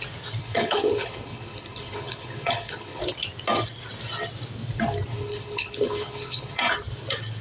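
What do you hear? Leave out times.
Wooden spatula stirring chicken and yogurt gravy in a granite-coated cooking pot: irregular knocks and scrapes against the pot.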